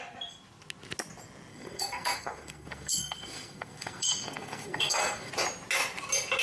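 Steel surgical forceps (hemostats) clicking and clinking as they are worked: a series of short metallic clicks, some ringing briefly, more of them and louder in the second half.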